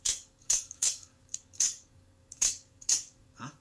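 Titan dual-action out-the-front knife's spring-driven blade firing out and snapping back, six sharp snaps at uneven intervals.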